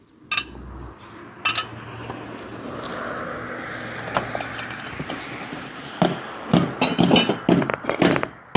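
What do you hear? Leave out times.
A series of sharp knocks and clinks, some in quick succession, of hard objects struck or handled.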